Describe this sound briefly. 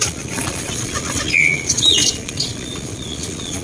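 A flock of feral pigeons flapping their wings as they jostle and take off from the ground, many short wingbeats throughout. Clusters of short high chirping bird calls come and go over it.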